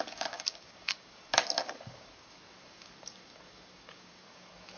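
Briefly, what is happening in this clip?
LEGO minifigure parts being pulled apart by hand.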